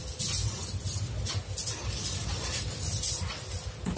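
Felt-tip marker strokes rubbing faintly on paper as a dotted number is traced over, with a sharp tap about four seconds in.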